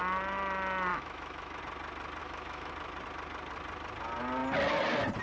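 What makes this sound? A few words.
cow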